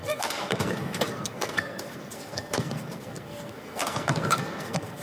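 Badminton rally: a series of sharp, irregularly spaced racket hits on the shuttlecock, with short squeaks of shoes on the court mat in between.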